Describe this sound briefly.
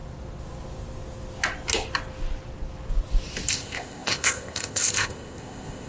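A ratchet-head wrench tightening engine crankcase bolts snug: short bursts of ratchet clicking and sharp metal clicks and taps as the socket is set on each bolt, coming at irregular intervals.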